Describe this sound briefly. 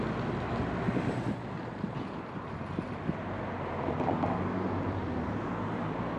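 Queued cars driving away over a railway level crossing after the barriers lift.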